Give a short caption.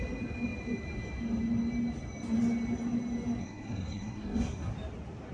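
Hong Kong double-decker electric tram running on street rails: a steady rumble of the car, with thin high squealing tones from the steel wheels on the track and a low hum that comes and goes.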